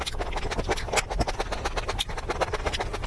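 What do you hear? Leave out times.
Close-miked chewing of soft food: a dense, irregular run of wet mouth clicks and smacks.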